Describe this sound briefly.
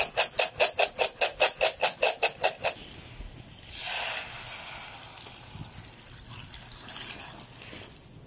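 Aluminium camping pot of pasta and onions shaken on a small stove with a pot gripper.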